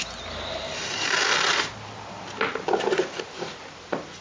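Masking tape being pulled off its roll with a loud rasp about a second in, then a few short sharp clicks and taps as the tape and roll are handled.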